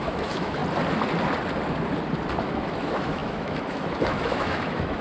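Swift river current rushing and churning around a kayak, with wind buffeting the microphone.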